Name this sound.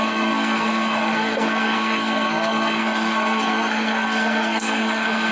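hum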